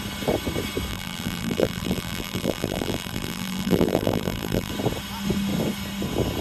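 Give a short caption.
Wind gusting against the microphone in rapid, irregular buffets, over a steady low drone from the ferry's engines.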